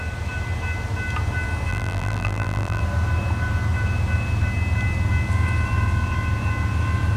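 Approaching diesel freight train led by two GE ES44C4 locomotives: a deep engine rumble that grows steadily louder, with a faint steady high-pitched tone over it.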